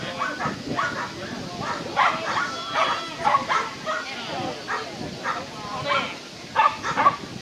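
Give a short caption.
A dog barking repeatedly in short, sharp barks, scattered through the whole stretch.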